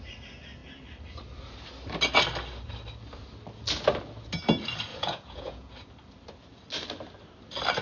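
A small hand trowel scraping and clinking against stony soil and rubble while digging a trench, in about five separate bursts, the loudest about two and a half seconds in.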